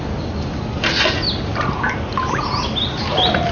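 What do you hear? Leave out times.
Small birds chirping and singing: many quick, high chirps and short sliding calls.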